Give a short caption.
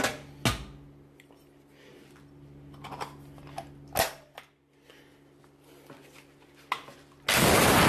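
A few clicks and knocks as a pointed chisel is fitted into a Parkside PBH 1500 F6 SDS-Plus hammer drill.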